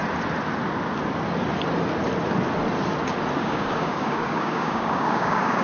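Steady road traffic noise: a constant rush of cars passing on a city street.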